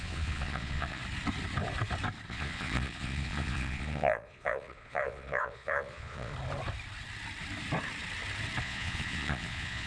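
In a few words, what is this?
dog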